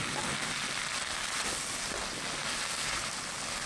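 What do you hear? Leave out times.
Sweet potato stems being stir-fried in a pan, sizzling steadily as two wooden spoons toss them. Scattered clicks of the wooden spoons against the pan.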